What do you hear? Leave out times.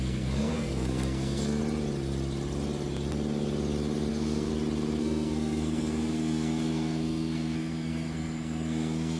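Truck engine running steadily under way, heard from inside the cab, with a low rumble.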